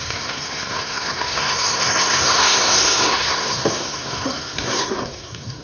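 Water poured from a jug into a hot kadai of fried masala and potatoes, sizzling and hissing as it hits the hot pan. The hiss swells to its loudest two to three seconds in, then dies down near the end. This is the water being added to the fried masala to start the curry's gravy.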